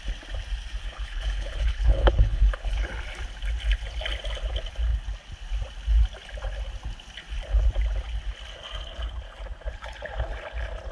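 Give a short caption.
Kayak paddling.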